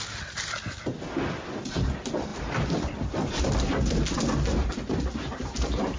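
A pet pig grunting as it noses and shoves its cushion bed across the floor, with rustling and knocking of the bed.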